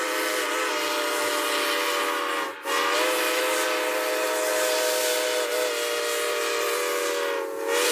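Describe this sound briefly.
Grand Trunk Western six-chime steam whistle on Black River & Western locomotive No. 60, blowing a series of long chord blasts with a couple of short toots in between. Each blast sags slightly in pitch as it cuts off.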